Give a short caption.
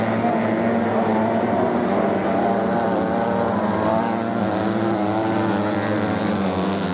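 Several dirt-bike engines racing on a sand course, their pitch rising and falling as riders open and close the throttle through the turns, over a steady engine drone.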